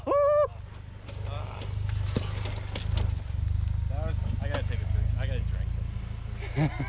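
2019 Ford Ranger's 2.3-litre EcoBoost four-cylinder running at low speed as the pickup crawls down a rocky trail: a steady low drone that stops shortly before the end.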